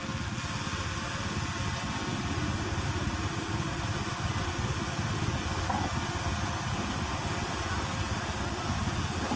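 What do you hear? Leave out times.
Diesel engine of a small crawler bulldozer and dump trucks running steadily while earth is pushed and filled.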